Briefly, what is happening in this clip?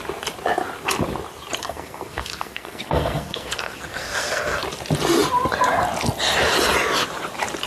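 Two people eating rice and fish curry with their hands: wet chewing and lip-smacking, with fingers squishing and mixing rice on steel plates, in many short irregular clicks and smacks.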